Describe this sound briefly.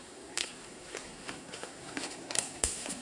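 Plastic watch bags crinkling and rustling with light scattered clicks as they are handled.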